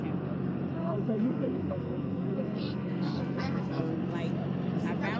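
Farm tractor engine running steadily as it pulls a hay-ride wagon, a low even drone under faint voices of the riders.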